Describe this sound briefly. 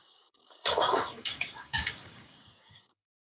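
Close-mic eating sounds.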